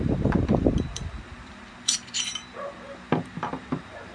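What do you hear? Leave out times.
Metal parts of a Tisas 9mm pistol being handled.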